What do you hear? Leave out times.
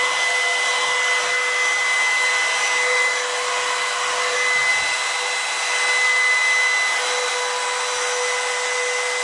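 Compact trim router running at full speed in a router sled, its bit skimming the face of a wood slab to flatten it. A loud, steady high whine over the rushing noise of the cut.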